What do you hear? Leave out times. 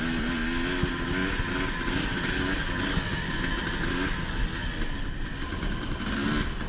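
Enduro dirt bike engine ridden hard, revving up and falling back over and over as the throttle is worked, with scattered knocks and clatter from the bike.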